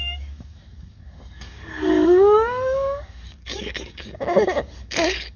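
Baby about five months old vocalizing while being played with: one long, high coo that rises in pitch about one and a half seconds in, then a few short vocal sounds near the end.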